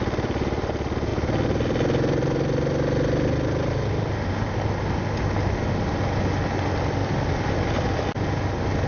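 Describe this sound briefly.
Kawasaki KLR650's single-cylinder four-stroke engine running as the motorcycle rides along a dirt road. Its note shifts several times as the speed changes.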